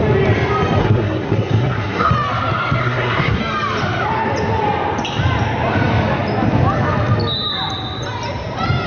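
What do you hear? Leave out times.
Basketball bouncing on a gym's hardwood floor during play, under steady talk and calls from spectators and players, echoing in a large hall.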